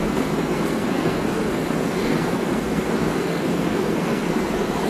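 MARTA rapid-transit train standing at an underground platform with its doors open: a steady, even hum from the idling train echoing in the station.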